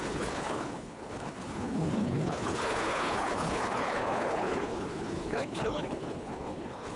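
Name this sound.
wind noise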